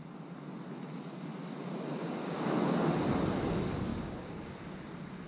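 Sea waves breaking on the beach: the surf swells to its loudest about two and a half seconds in as a wave breaks, then eases back to a steady wash.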